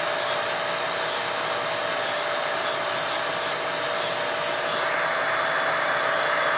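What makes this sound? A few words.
insects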